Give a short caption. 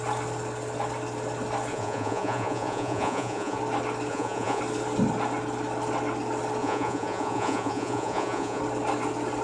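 Film projector running, a steady mechanical whirring with a constant hum as the film runs through it.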